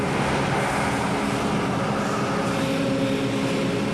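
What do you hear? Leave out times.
Radio static from a Pioneer car stereo's tuner as its knob is turned between stations, played through the toolbox speakers: a steady hiss with a constant hum underneath.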